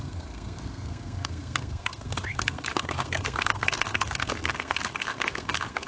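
Applause from a small open-air crowd: a few scattered claps at first, building to steady clapping from about one and a half seconds in, over a low steady rumble.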